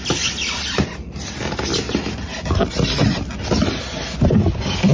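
Styrofoam packing insert squeaking and scraping against a cardboard box as it is worked loose and pulled out, with two heavier thumps near the end.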